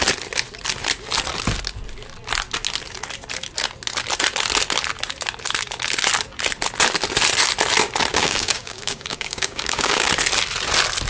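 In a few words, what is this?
card pack wrapper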